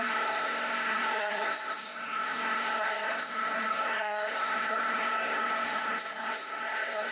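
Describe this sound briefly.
Pulse MIG welding arc on aluminium from a water-cooled spool gun.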